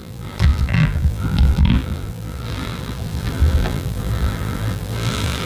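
Handling noise as test-lead probes are pushed into the sockets of a precision resistor box: a few light clicks and knocks in the first two seconds, then a low steady background rumble.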